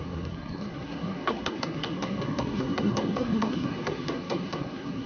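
Hands patting corn masa into a small tortilla: a quick, even run of slaps, about six a second, starting about one and a half seconds in and stopping near the end, over a low street rumble.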